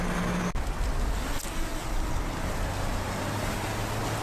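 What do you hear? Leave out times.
Road traffic: steady noise of passing cars with a low engine hum.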